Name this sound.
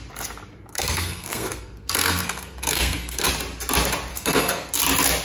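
tint film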